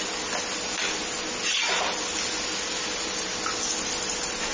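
Pakoras frying in hot oil in an iron kadhai, a steady faint sizzle, with a few light clicks and scrapes of a perforated steel skimmer against the pan; the loudest scrape comes about two seconds in.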